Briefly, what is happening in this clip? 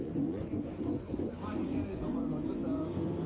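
Enduro motorcycle engine heard close up from on the bike, revving up and down over and over as the rider works the throttle through the course.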